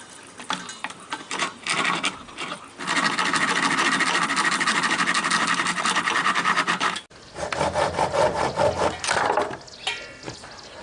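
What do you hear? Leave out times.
Claw hammer knocking and prying at a small wooden bed frame to break it apart: scattered knocks.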